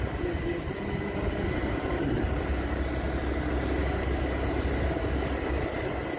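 A vehicle's engine running with a steady low rumble while the vehicle travels along the road, with road noise.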